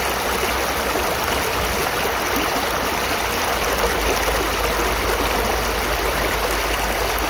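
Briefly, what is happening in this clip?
Shallow rocky stream running over stones and small riffles: a steady rush of water.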